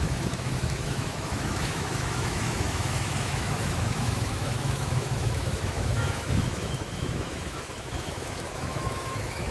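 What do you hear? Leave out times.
Heavy rain and floodwater rushing along a street, with cars driving through the water.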